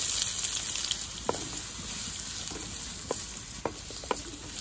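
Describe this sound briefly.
Oil sizzling in a steel kadai, with knocks and scrapes of utensils against the pan.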